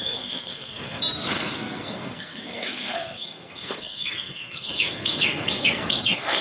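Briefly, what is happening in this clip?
Small birds chirping and calling again and again.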